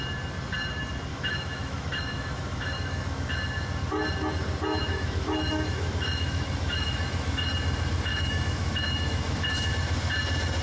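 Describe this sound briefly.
Amtrak GE Genesis P42DC diesel locomotive rumbling as it pulls its train along the platform.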